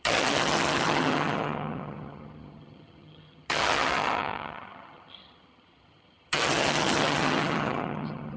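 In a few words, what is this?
rifle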